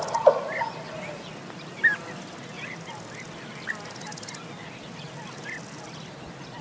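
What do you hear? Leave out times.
Moose calling.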